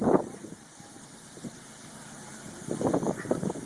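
Nearby people's voices in short bursts at the start and again near the end, over a low, steady outdoor rumble.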